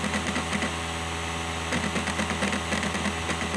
Sound effects > Objects / House appliances
DOS on a laptop copying files from a CD disc, the rhytmic clicking making it sound more like a server. Recorded with my phone.
cd, click, computer, disc, disk, drive, dvd, machine, motor, pc, server